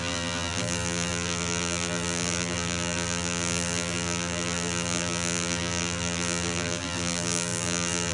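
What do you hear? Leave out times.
Pressure washer running steadily while spraying foam through an MTM foam cannon: a steady buzzing hum from the pump and motor under the hiss of the spray, the hum briefly changing a few times.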